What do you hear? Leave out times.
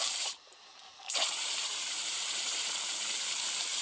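Water hissing out of a pistol-grip garden hose spray nozzle, squeezed in three short bursts.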